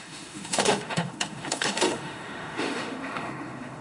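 Hotpoint Aquarius WMA54 washing machine on a spin it cannot get going on: a cluster of sharp clicks and knocks about a second in, then a low steady hum. The owner thinks the motor bushes or the motor have gone.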